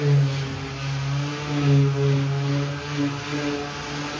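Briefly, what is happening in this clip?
Electric polishing machine fitted as a sander, running steadily on a car's painted bodywork, its motor hum wavering slightly as it is pressed against the panel.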